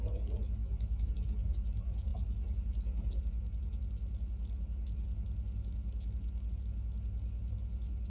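A steady low hum with a fast, even flutter, with no speech over it.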